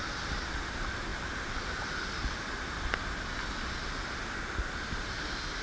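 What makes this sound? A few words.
waterfall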